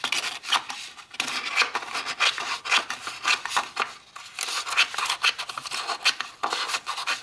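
Small spring-loaded steel scissors of a SOG Baton Q1 pen tool cutting through a sheet of paper: a run of short crisp snips, about two or three a second, with a couple of brief pauses.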